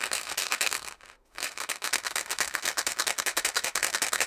Sound effects > Objects / House appliances
GAMEMisc-Blue Snowball Microphone, CU Dice, Shake, In Cup Nicholas Judy TDC
Dice being shaked in a cup.
cup, foley, shake, Blue-brand, dice, Blue-Snowball